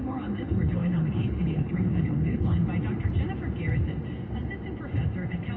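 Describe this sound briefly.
A talk-radio voice plays inside a moving car's cabin, thin and cut off in the highs, over the steady road and engine noise of the car driving at speed.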